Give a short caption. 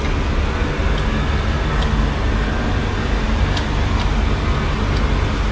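Steady low rumble of distant road traffic, with a few faint soft clicks from eating by hand scattered through it.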